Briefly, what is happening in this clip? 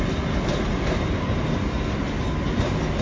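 Vande Bharat Express electric train running past at close range.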